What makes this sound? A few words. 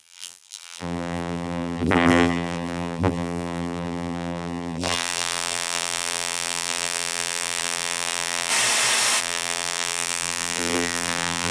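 power saw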